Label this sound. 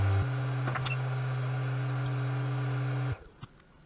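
electric fan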